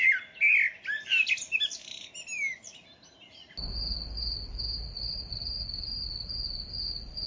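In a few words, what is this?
birds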